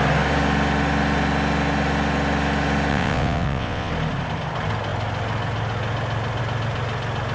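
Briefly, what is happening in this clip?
Kubota L3901 compact tractor's three-cylinder diesel idling steadily just after a cold start.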